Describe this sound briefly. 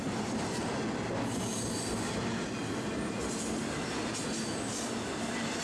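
Intermodal freight train's container well cars and trailer cars rolling past close by: a steady, loud rumble and rattle of steel wheels on rail, with brief high-pitched wheel squeals now and then.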